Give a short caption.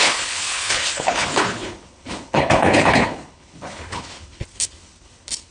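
Floor tile-laying work sounds.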